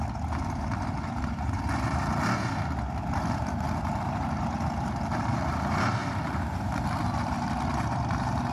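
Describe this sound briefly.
Race cars' engines running loudly at the drag strip's starting line.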